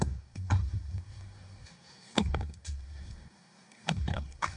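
Wenger Blades Beohawk hatchet chopping into a small upright log round on a stump to split it: about five sharp wooden chops, spaced unevenly with pauses between.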